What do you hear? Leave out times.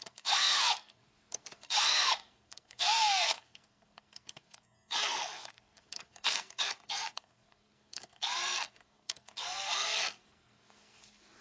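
Milwaukee FUEL cordless ratchet spinning out the camshaft bearing-cap bolts on a Toyota 1MZ-FE V6 head. It runs in about a dozen short bursts, each whirring up in pitch and winding back down.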